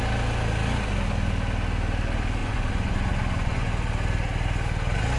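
BMW R1250 GS Adventure's boxer-twin engine running steadily while riding, a low continuous drone with a slight shift in pitch about a second in and again near the end.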